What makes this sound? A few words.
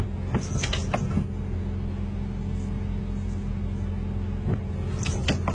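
windscreen wiper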